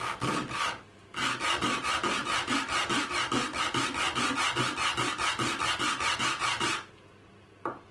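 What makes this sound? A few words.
hand sanding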